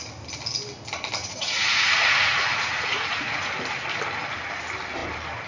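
Batter ladled into a hot oiled pan, sizzling suddenly about one and a half seconds in and slowly dying down. A few light clicks of the ladle come before it.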